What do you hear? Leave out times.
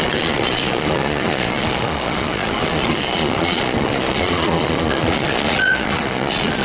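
Container flat wagons of a freight train rolling past: a steady running noise of steel wheels on the rails, with a continual run of clicks as the wheelsets pass and a few faint brief squeals.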